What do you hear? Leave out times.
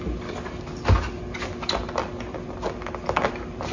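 A husky and a Sheprador puppy play-wrestling on tent fabric: irregular thumps, paw scuffles and fabric rustling.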